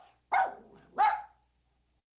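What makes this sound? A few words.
dog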